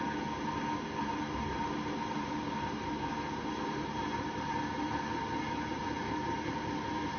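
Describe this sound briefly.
Electric drive motor of a Ravaglioli two-post car lift running steadily as the lift carriages and arms lower, a constant whine over a steady hum.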